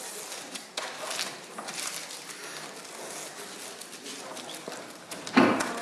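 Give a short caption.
Paper and painting materials handled on a table: scratchy rustling and scraping in short flurries.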